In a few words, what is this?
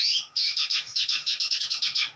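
songbird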